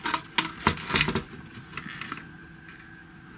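Small plastic pulleys and gears clicking against each other and the silicone mat as they are picked through by hand, a quick run of light clicks that thins out about one and a half seconds in.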